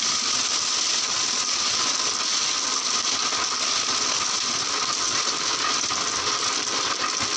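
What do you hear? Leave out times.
Small electric tilting-drum concrete mixer running as it discharges wet concrete, with a steady whine from the machine and a continuous gritty rattle of gravel and concrete tumbling out of the turning drum.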